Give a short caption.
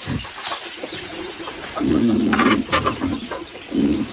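Chickens clucking on and off.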